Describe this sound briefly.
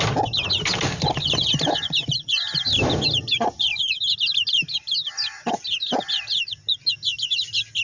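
Several young hens chirping in rapid high-pitched runs and clucking, with scattered sharp taps as they peck at a plastic feeder.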